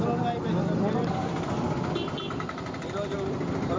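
Men's voices talking and calling out over the steady noise of street traffic, with a motor vehicle's engine running.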